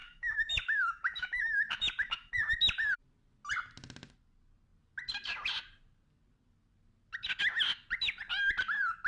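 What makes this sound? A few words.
cockatiel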